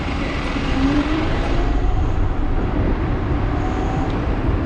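Wind rushing over the chin-mounted camera microphone, mixed with tyre and road noise from a Dualtron Thunder electric scooter riding along on tarmac. The noise is steady and strongest in the deep end.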